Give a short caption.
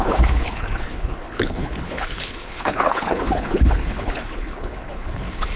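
Canoe paddle strokes.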